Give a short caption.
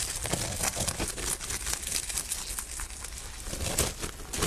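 A rabbit chewing dried leaves and hay close to a microphone: a steady run of rapid dry crunching and crackling, with leaves rustling as they are pulled into its mouth.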